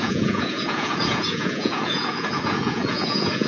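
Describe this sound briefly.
Caterpillar D8T crawler dozer travelling on gravel, its diesel engine running under a steady clatter of steel tracks with thin high squeals.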